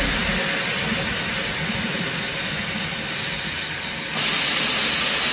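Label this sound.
spray can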